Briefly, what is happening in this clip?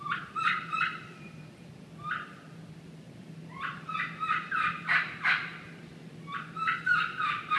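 A turkey caller imitating wild turkey calls by mouth.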